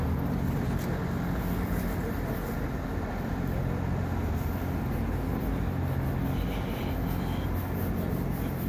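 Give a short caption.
City street traffic: a steady low rumble of vehicles with a constant engine hum underneath.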